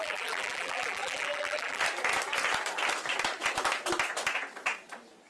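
Audience applauding, the dense clapping thinning out and dying away about four and a half seconds in.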